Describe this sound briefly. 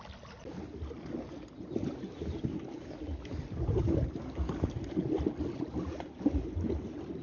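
Wind rumbling on the microphone, with small waves lapping at the water's edge.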